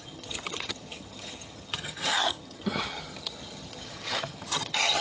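Metal serving spoon scraping and clinking against a frying pan and plate as stew is served: a few short scrapes and clinks, the longest and loudest near the end.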